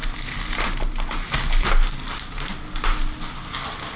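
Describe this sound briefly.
Plastic shrink-wrap being torn and crinkled off a sealed cardboard hobby box of hockey cards, with sharp clicks and knocks as the box is handled.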